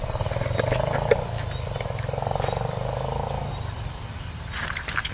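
Crickets trilling steadily, with a lower buzzing insect trill for the first three seconds or so. A few faint taps and clicks, one about a second in and a cluster near the end.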